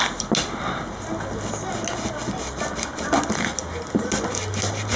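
Scraping and a scattering of sharp clicks as a card is worked under a glued, flexible pouch battery to peel it off a tablet's frame. The loudest click comes about half a second in.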